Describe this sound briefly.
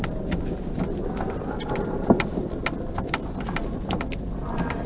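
A metal carving instrument scraping and nicking a bar of soap in many short, irregular clicks, over a steady low background rumble.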